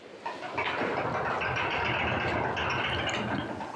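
Steady rustling and shuffling of a group of people moving out of a yoga pose on their mats, lasting about three seconds.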